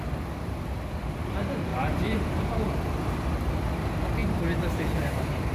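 Steady low rumble of road traffic and buses, with faint voices talking now and then in the background.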